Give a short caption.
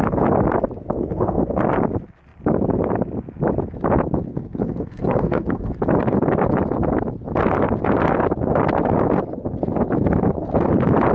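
Wind buffeting the camera microphone in uneven gusts.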